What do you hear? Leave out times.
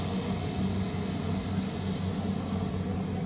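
Kubota DC-70 rice combine harvester running steadily while cutting rice: a continuous diesel engine hum with a steady low drone.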